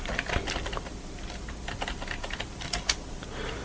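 Computer keyboard typing: a run of quick, irregular key clicks as a command is typed at a terminal.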